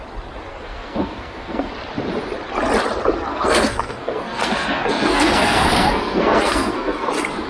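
Shallow seawater sloshing and splashing close to the microphone, with wind buffeting it. About three seconds in the water grows louder, with a run of irregular splashes.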